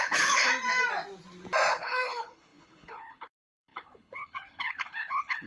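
Rooster crowing loudly, then a second shorter call about one and a half seconds in. After a brief break, softer short poultry calls.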